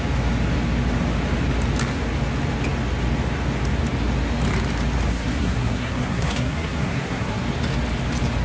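Steady low background rumble, with a few short ticks and scrapes of a long knife slicing along a small yellowtail's backbone on a plastic cutting board.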